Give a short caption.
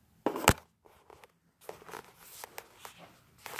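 Handling noise from a phone being picked up and moved about.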